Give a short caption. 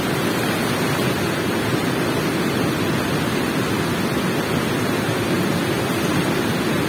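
Water running in a cave: a steady, even rush that never changes, heaviest in the low middle.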